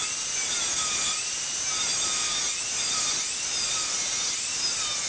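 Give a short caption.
A Milwaukee angle grinder with an abrasive cut-off wheel cuts through steel pipe and steel plate, its whine wavering as the wheel bites.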